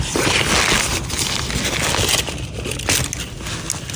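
Fabric backpack rustling and crinkling as it is handled and searched inside, with a few short clicks and knocks.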